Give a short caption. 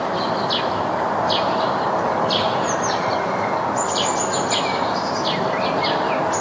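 Summer-morning room ambience: many small birds chirping outside, heard from inside a room.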